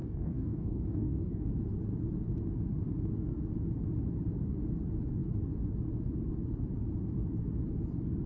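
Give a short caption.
Cabin noise inside a Boeing 737-8 MAX on approach: a steady, loud, low rumble of airflow and engines, with the wing flaps extended.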